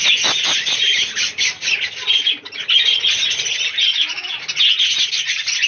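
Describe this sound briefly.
A flock of lutino and albino budgerigars chattering and chirping without a break while feeding together on millet.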